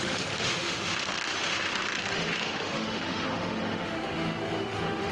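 North American T-28 Trojan's radial piston engine and propeller running as the aircraft flies past, the noise brightening and sweeping about one and a half seconds in.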